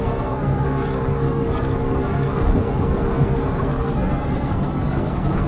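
Motorcycle engine running at a steady cruise, under a steady rush of wind and road noise. A higher steady tone in the engine note fades out about four seconds in, while a lower one holds.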